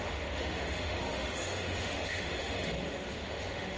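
Diesel train running with a steady low rumble.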